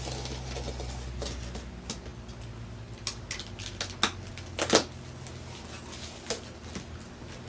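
Box cutter slicing along packing tape on a cardboard box, then the cardboard flaps being pried open with a run of sharp crackles and pops, the loudest about four and a half seconds in.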